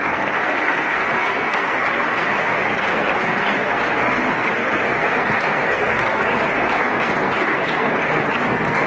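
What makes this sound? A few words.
applause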